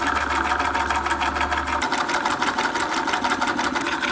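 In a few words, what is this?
crank mechanism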